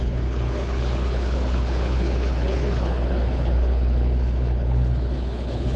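A motorboat's engine running steadily under way, with water rushing past the hull.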